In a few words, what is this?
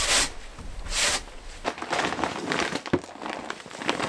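snow shovel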